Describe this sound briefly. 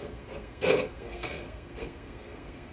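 Hacksaw cutting through chrome-plated metal: a few separate strokes.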